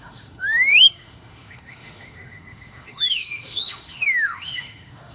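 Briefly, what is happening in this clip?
Several birds calling in an aviary: loud whistled notes sliding up and down.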